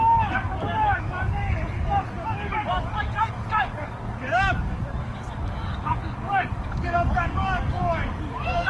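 Distant players and spectators shouting short, unintelligible calls across a rugby league field, one after another, a few louder than the rest.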